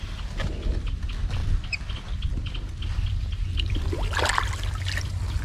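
Water trickling and sloshing, with two louder splashes about four and a half seconds in and near the end, over a low steady rumble.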